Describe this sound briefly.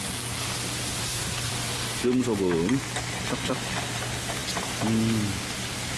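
Pork belly sizzling on a large iron griddle, a steady rain-like hiss over a low steady hum.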